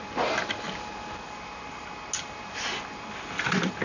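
Handling noise from a BSA Century .22lr bolt-action rifle: soft rustling, a single sharp click about two seconds in, then a louder cluster of metallic clicks near the end as the action is worked.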